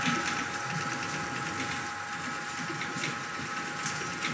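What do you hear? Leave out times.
Automatic ice cream stick loading and box filling machine running.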